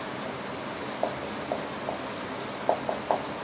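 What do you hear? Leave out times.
Crickets chirping steadily in a high, pulsing trill.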